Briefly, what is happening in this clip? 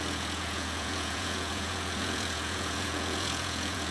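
Single-engine light aircraft's piston engine and propeller running at idle.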